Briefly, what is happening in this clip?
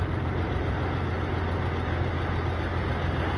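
A tractor engine runs steadily while driving along a road, heard from on board.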